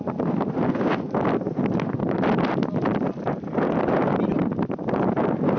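Wind blowing hard across the phone's microphone: a loud, unbroken rumble with frequent crackles.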